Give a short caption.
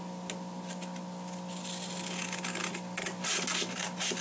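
Scissors snipping through folded paper.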